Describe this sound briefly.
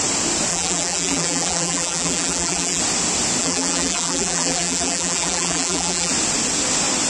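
Waterfall rushing, a loud, steady wash of falling water that does not let up.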